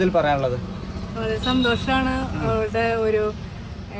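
A woman talking inside a car's cabin, with the car's steady low hum underneath her voice.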